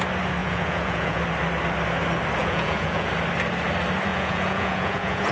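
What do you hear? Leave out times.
Off-road vehicle's engine running under way on a rough dirt trail, heard on board, its pitch wandering up and down with the throttle.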